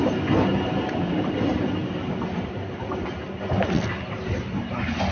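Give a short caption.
Electric suburban local train running past on the rails and moving away, its wheels clacking over the rail joints with a few sharp knocks, the rumble slowly fading.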